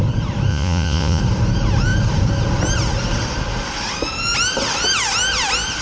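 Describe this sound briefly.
Low rumble of wind and traffic noise on a moving camera.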